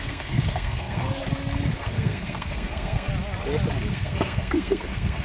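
Stream water running and trickling over rocks, a steady rushing noise, with faint voices in the background.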